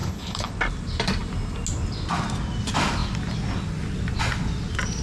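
Scattered small metallic clicks and taps, about a dozen, from a Naturehike portable gas stove being handled and assembled: its folding pot supports, burner head, fuel hose and canister adapter knocking and clicking in the hands.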